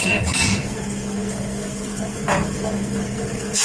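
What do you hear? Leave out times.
Hot ta'leya of garlic and coriander fried in ghee scraped from a frying pan into a pot of mallow stew.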